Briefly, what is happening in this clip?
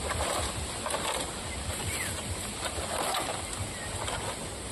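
Leafy twigs rustling and crackling in short bursts as a gray langur handles the branches.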